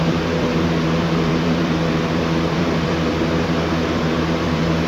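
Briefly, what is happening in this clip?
Steady mechanical hum with several steady tones over a hiss, from a machine running in the room.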